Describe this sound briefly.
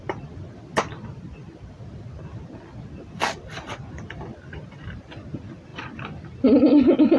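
Scattered light clicks and taps as small objects are handled on a table, a few sharper than the rest.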